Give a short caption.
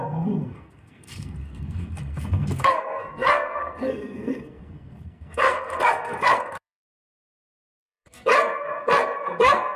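Large long-haired black-and-tan dog barking loudly and repeatedly, in three runs of quick barks with a short break between the last two.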